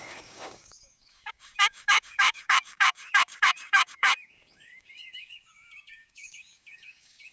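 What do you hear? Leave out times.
Wild turkey calling: two loud runs of rapid, evenly repeated notes.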